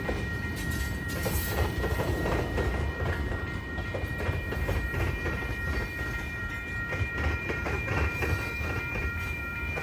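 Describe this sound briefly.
Freight train of tank cars rolling past at a grade crossing: steady rumble and clatter of the wheels on the rails, with a thin steady high-pitched ringing tone throughout.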